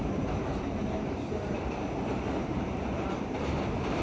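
R68 subway train running at speed through a tunnel: a loud, steady rumble of wheels on rail, with a few faint clanks and a louder one near the end.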